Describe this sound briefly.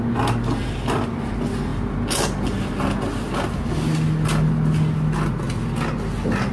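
Scissors cutting through pattern-drafting paper: a long run of irregular snips and paper crackles, over a low steady hum.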